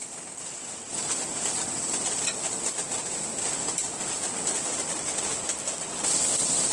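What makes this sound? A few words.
wind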